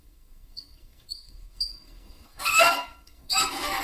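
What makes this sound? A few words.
fly-tying vise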